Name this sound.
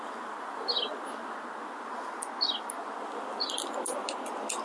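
bird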